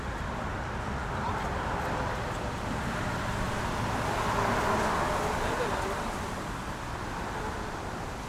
Williamsburg Bridge, Brooklyn, NY, USA - Williamsburg Bridge after Heavy Rain
Sounds of water from the rain and traffic.